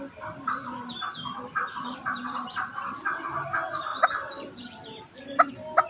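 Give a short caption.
Young chukar partridge calling softly.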